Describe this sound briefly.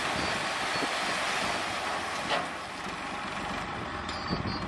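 New Holland 3230 tractor's three-cylinder diesel engine running steadily while its hydraulic tipping trailer raises and dumps a load of broken stone, with scattered knocks and clatters of stone sliding off.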